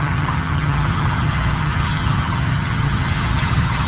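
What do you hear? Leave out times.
Steady rumble of road traffic mixed with a camping stove burning under a frying pan, with a faint sizzle of oil; no single event stands out.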